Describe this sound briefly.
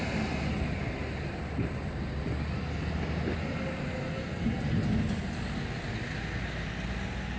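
Low, steady engine rumble of a freight train's distant diesel locomotives approaching, under a continuous rushing noise.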